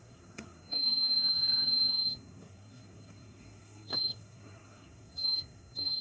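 GT-CVAH parasitic-draw tester beeping with a single high steady tone as its probe tips are touched to fuse contacts. It gives a solid beep of about a second and a half, two brief blips, then another long beep starting near the end. A steady solid beep is the tool's signal that the circuit under test is flowing no current.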